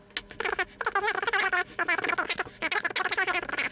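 Hard plastic housing of a piezoelectric dosimeter charger squeaking in runs of rapid, wavering squeals as it is gripped and worked by hand.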